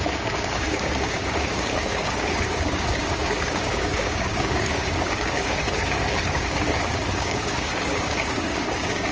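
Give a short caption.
Waterfall: water falling and flowing in a steady, unbroken wash of sound.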